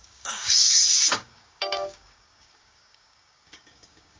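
Handling noise: a sharp knock, a loud scraping hiss about a second long, then a short metallic clink about one and a half seconds in.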